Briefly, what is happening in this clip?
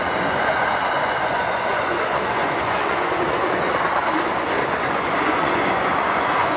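SCT Logistics freight train passing over a level crossing: wagon wheels rumbling and clattering on the rails in a steady stream, with a few brief high squeals.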